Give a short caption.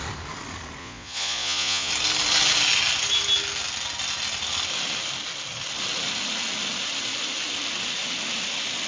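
Electric jigsaw cutting a curved line through a wooden board.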